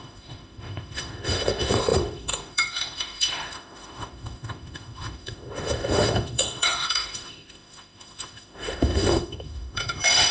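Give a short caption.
Close-up eating sounds: instant noodles slurped and chewed in bursts, with metal fork and spoon clinking on a plate.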